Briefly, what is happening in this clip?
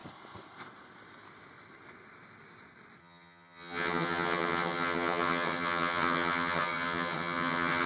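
Small category F1 ground fountains.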